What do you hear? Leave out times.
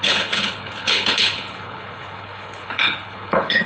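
Glass bowls and a spoon clinking and knocking as they are handled and set down on a plate.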